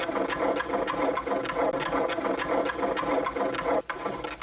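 Traditional wooden strap-driven wood-turning lathe running while a turned wooden bowl is polished on it with beeswax. Its wooden shaft and frame give a steady rhythmic clatter of about five clacks a second.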